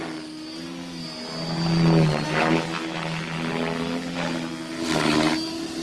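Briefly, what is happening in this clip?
T550 electric RC helicopter in flight, running on GensAce 60C LiPo packs: a steady rotor and motor hum with a high whine that dip in pitch and recover again and again as it manoeuvres. Whooshing rotor-blade swishes come at each hard move.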